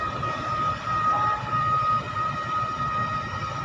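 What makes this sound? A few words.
warning alarm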